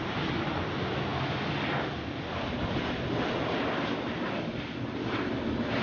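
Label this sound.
jet airliner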